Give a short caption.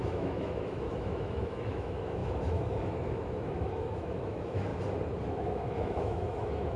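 Osaka Municipal Subway Midosuji Line 21 series train running, heard from inside the car: a steady rumble of wheels on rail with clatter over the rail joints.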